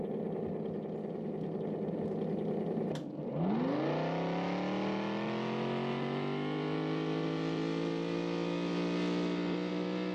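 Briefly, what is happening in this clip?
Recorded Shelby Mustang V8 engine sound played through a speaker by a SoundRacer EVSM-2M sound module on an electric scooter, its pitch driven by the scooter's speed signal. It idles steadily.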